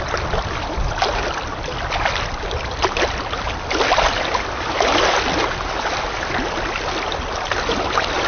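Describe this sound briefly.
Water running in a shallow stream, a steady rush that rises and falls irregularly.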